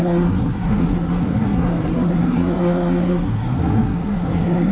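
Renault Sandero RS's naturally aspirated 2.0-litre four-cylinder engine heard from inside the cabin under way, holding a steady, unchanging pitch.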